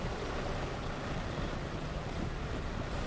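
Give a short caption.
Iveco Stralis tractor unit's diesel engine idling steadily.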